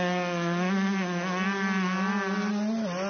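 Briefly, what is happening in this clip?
Motocross bikes' two-stroke engines racing, revving up and dropping back again and again as they shift and brake, over a steady engine drone.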